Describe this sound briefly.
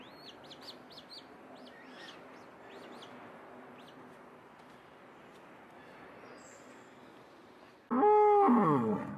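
Short, faint, high bird chirps over a low background.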